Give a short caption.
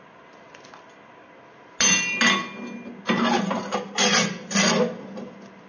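A small metal ash shovel scraping and scooping wood ash on the floor of a wood-stove firebox. It comes in two spells of several strokes each.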